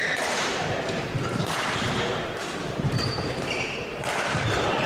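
Badminton racket strikes on a shuttlecock during a rally: three or four sharp hits a second or two apart, echoing in a large hall, with short high squeaks between them.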